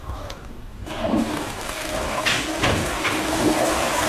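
Toilet flushing: a rush of water that starts about a second in and keeps running.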